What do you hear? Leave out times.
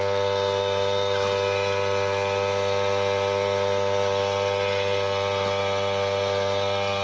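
Brush cutter running at a steady speed while cutting grass: an even engine drone, with a rougher hiss that comes and goes as the head sweeps through the grass, and a few sharp clicks now and then.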